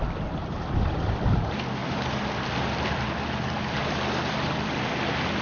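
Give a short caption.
Steady rushing and lapping of the canal's current against a rocky shore, with wind on the microphone.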